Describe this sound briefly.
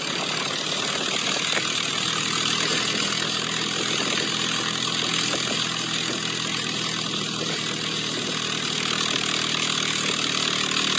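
Engine of the vehicle towing a ski-mounted armchair over snow, running steadily at low speed under a constant hiss.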